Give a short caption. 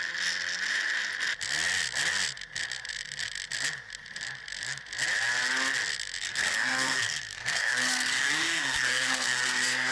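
Jet ski engine revving up and down as it is ridden.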